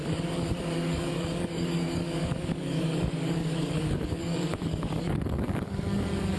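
DJI Phantom quadcopter's motors and propellers whirring steadily at a constant pitch, heard from the camera carried on the drone, with rough wind buffeting on the microphone.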